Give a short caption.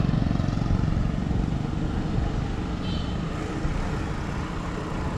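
Wind buffeting the microphone during a bicycle ride along a road, with road traffic going by; a few louder swells come as motor vehicles pass.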